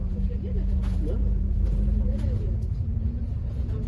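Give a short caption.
City double-decker bus heard from inside on the upper deck: a loud low engine rumble with a steady hum that shifts slightly in pitch as it drives.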